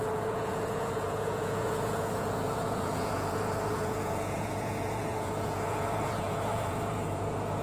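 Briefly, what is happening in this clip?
Wheat thresher running steadily under load as wheat straw is fed in.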